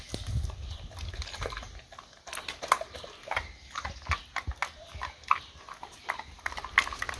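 Dog chewing and crunching a treat, with irregular clicks and smacks of its mouth.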